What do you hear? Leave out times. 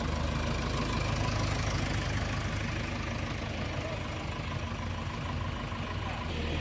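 JCB 3DX backhoe loader's diesel engine running steadily with a deep hum.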